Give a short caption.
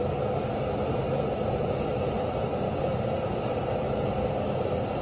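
Handheld butane canister torch burning with a steady hiss as its flame heats copper refrigerant pipe joints to join them.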